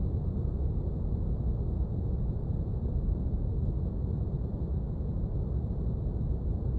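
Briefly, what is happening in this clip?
Sci-fi spaceship cockpit ambience: a steady, deep rumbling drone like brown noise, unchanging throughout, with faint steady high-pitched tones above it.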